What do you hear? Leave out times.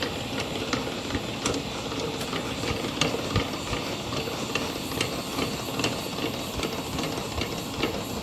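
Hydraulic bottle jack being pumped by its handle, with many small irregular mechanical clicks, as its foot presses down on a trailer tire's sidewall to break the bead from the rim.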